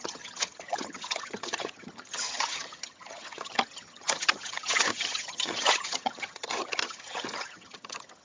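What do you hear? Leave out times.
Water splashing and sloshing against a kayak's hull, rising and falling unevenly with no steady tone.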